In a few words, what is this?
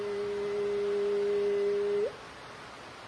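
human voice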